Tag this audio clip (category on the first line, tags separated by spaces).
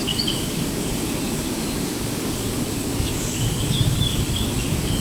Soundscapes > Nature
phenological-recording sound-installation